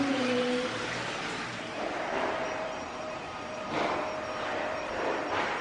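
Water running steadily into a tiled bath, with a few louder swells about four seconds in and near the end.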